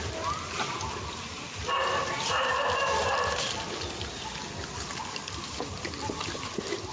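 Newborn macaque giving two short, high-pitched cries, about one and a half seconds in and again just after, over faint near-silence with a few soft clicks later on.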